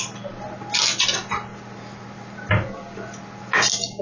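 Baseball trading cards being handled: scattered short, light clicks and scrapes, irregular and a few per second, with the strongest near the middle and just before the end.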